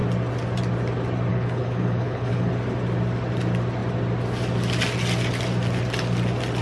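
Steady low hum of a rolled-ice-cream machine's refrigerated cold plate, with crinkling of Caramello chocolate-bar wrappers, busiest from about four to six seconds in.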